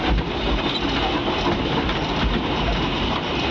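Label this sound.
steam locomotive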